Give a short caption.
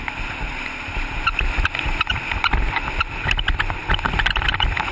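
ATV engine running as the quad rides a rough dirt trail, heard through a mounted action camera, with wind buffeting the microphone and frequent short knocks and rattles over the bumps.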